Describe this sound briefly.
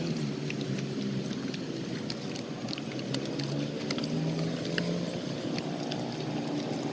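A motor engine running, its pitch slowly rising and falling, with scattered sharp clicks over it.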